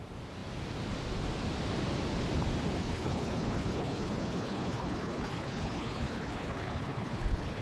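Steady rushing wash of surf on a sandy beach, mixed with some wind, growing louder about half a second in. A short knock comes near the end.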